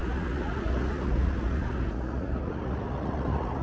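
Steady low rumble of wind and road noise on the microphone of a camera riding on a moving bicycle, mixed with city traffic.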